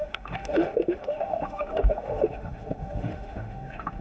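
Underwater sound through a camera's waterproof housing: bubbling, gurgling water with scattered clicks and a steady hum.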